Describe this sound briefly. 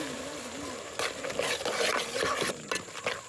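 A spoon stirring and scraping in a cooking pot over frying food, with many sharp knocks against the pot.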